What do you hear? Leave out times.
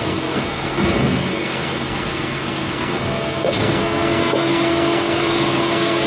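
Steady machine hum from plastic injection moulding machinery, a drone with a few steady tones.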